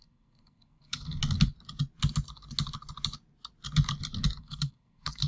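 Typing on a computer keyboard: a quick run of keystrokes that starts about half a second in and goes on with short pauses.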